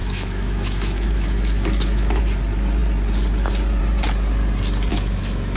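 Small speedboat's engine idling steadily, with a few sharp knocks in the second half as people step down onto the boat's deck.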